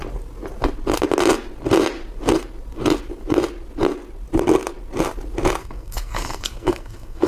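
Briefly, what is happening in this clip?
Ice coated in dry matcha powder being bitten and chewed close to lapel microphones.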